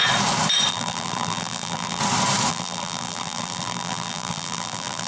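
Stir-frying in a wok under a running kitchen range-hood fan: a steady whirring hum, with two short clinks of the metal spatula against the wok in the first second.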